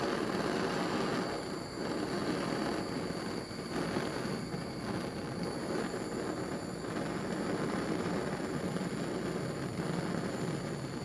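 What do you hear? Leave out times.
Handheld gas torch flame burning with a steady rushing noise as it heats a copper cable lug so that solder is drawn into the wire.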